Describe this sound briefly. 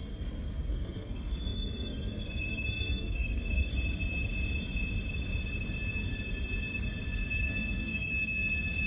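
Freight train's tank cars rolling past with a steady rumble of wheels on rail.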